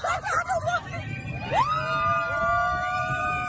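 Excited voices, then about halfway in two voices break into long, high-pitched screams held steady to the end.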